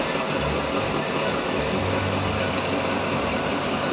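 Vintage Buick convertible's engine idling with a steady low rumble.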